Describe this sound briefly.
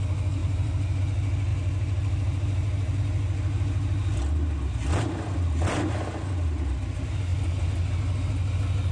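Chevrolet 454 big-block V8 idling loudly and steadily on open headers, with no exhaust pipes or mufflers fitted yet.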